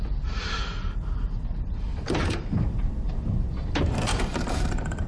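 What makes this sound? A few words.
knock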